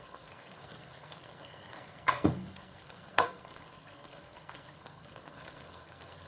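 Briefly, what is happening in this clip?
Pan of igado, a pork and liver stew, sizzling steadily and faintly while being stirred.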